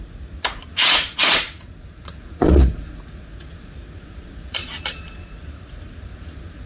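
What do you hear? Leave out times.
Small metal parts and hand tools clicking and clinking as the intake pipe is bolted onto a Tecumseh carburetor with a socket wrench.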